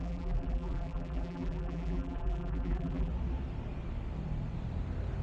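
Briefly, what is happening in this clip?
City street traffic: a steady low rumble of vehicles on the avenue.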